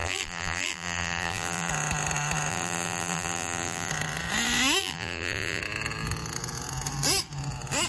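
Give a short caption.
RB Nova 28.8 nitro engine in a 1/8-scale Mugen MBX7 RC truggy running at a high-pitched whine, with about six sharp throttle blips that rise and fall in pitch.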